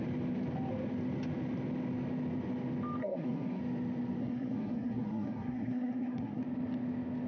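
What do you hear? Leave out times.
Steady drone of a 543 hp John Deere S790 combine running while harvesting corn, heard from inside its cab: a constant machine hum with one strong steady tone over a rumble.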